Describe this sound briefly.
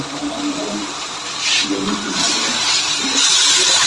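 A silicone spatula stirs a simmering tomato and onion sauce in a metal pot.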